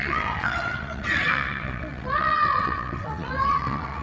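Children shouting and calling out during a futsal game: about four short, high-pitched shouts roughly a second apart.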